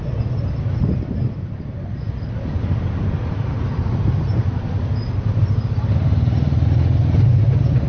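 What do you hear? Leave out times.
Riding in a motorcycle-drawn tuk tuk through city traffic.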